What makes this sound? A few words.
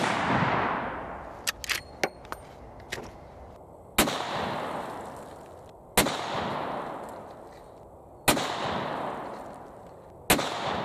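rifle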